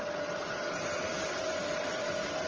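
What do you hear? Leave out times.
Fan of a CO2 laser marking machine running: a steady whir with a constant hum tone.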